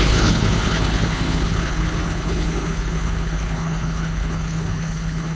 中豐公路, Shitan Township, Miaoli County - motorcycle and bird
Birds sound, Holiday early morning, Very heavy locomotives on this highway, Binaural recordings, Sony PCM D100+ Soundman OKM II
Shitan Township, Miaoli County, Taiwan